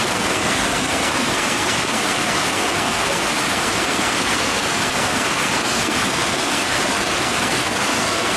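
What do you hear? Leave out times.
Steady, even rushing hiss with no distinct events, like running water or a continuous noise bed.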